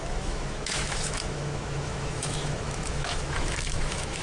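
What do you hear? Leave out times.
Dry thorny brush being hacked with a hand blade.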